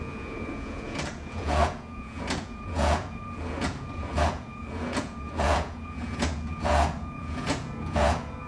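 LEGO SPIKE Prime robot driving forward and back in short repeated pushes against the step counter mission model. A clacking knock comes about every two-thirds of a second over a faint steady motor whine, starting about a second in.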